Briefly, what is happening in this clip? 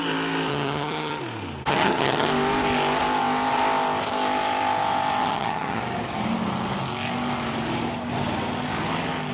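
Mud bog trucks' engines revving hard at high rpm as they power through a mud pit, pitch rising and falling as the wheels spin and bite. Several runs follow one another with abrupt cuts between them.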